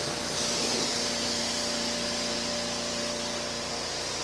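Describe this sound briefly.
Pressure washer running, its wand blasting water onto concrete in a steady loud hiss over the machine's hum.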